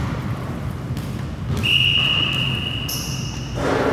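A single steady whistle blast about two seconds in, lasting just over a second, typical of a referee's whistle stopping or restarting play in a gym basketball game. It is followed by a shorter, higher-pitched squeal and a brief burst of noise near the end.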